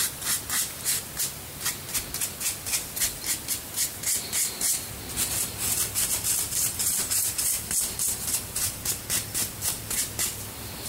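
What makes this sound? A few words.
paintbrush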